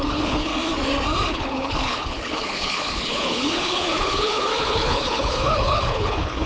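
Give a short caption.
Electric motocross bike (Cake Kalk OR) ridden hard on a dirt trail. The electric motor's whine climbs and falls in pitch as the throttle is worked, over a steady rush of wind and tyre noise, with knocks and rattles from the bumps.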